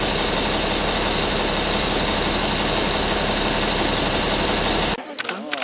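Steady street noise from road traffic, an even rushing hiss, until it cuts off sharply about four and a half seconds in. After that come several quick camera shutter clicks and faint voices.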